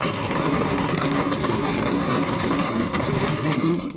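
Breville Sous Chef 16 food processor running with its peeling attachment, its motor humming while ginger chunks rattle and clatter around the spinning peeling disc. It starts abruptly and stops about four seconds in.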